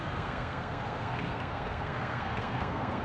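Steady outdoor ambience, an even hiss with no distinct events, from wind and road traffic around a parking lot.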